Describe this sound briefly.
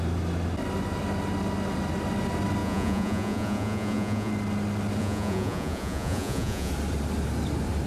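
Amphicar's rear-mounted Triumph Herald four-cylinder engine running steadily as the car motors through the water and up the landing ramp, its note stepping up and down several times. Wind buffets the microphone.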